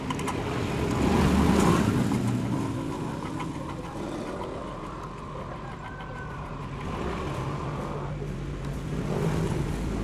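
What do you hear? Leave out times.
A motor vehicle engine running.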